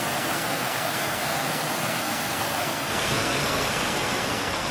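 Steady rush of a fast-flowing mountain river, an even wash of water noise whose tone shifts slightly about three seconds in.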